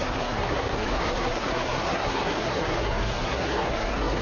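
Steady rushing of a flooded river's whitewater rapids, the water swollen by torrential rain.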